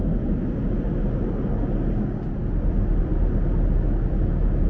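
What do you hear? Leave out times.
Steady in-flight cabin noise inside an Airbus A380-800: a continuous low rumble of airflow and engines.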